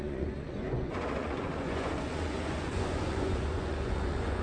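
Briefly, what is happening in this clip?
Engines of M3 amphibious bridging vehicles running with a steady low rumble.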